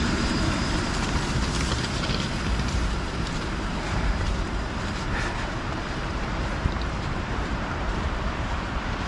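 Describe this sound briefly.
Steady wind rumble on the microphone over city traffic noise.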